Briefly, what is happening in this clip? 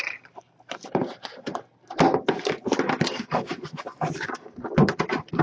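Hands working open a sealed, shrink-wrapped cardboard box of hockey cards: plastic wrap crinkling and cardboard rustling and scraping in many short, irregular bursts. The box is hard to open.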